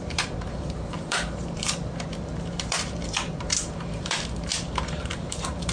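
Fingernails picking and clicking against a plastic CD jewel case while working the security seal tape off its edge: about ten sharp, irregular clicks.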